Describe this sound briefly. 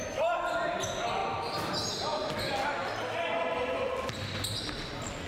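A basketball bouncing on a hardwood gym floor, repeatedly, during play, mixed with players' voices echoing in a large hall.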